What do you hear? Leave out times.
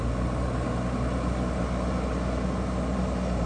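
JCB backhoe loader's diesel engine running under load as its front bucket pushes and levels gravel.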